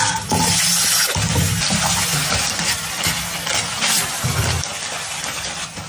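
Onions, tomatoes, chillies and cashews dropped into hot oil in a wok: a couple of knocks, then a loud sizzle about half a second in that slowly dies down to a steady fry.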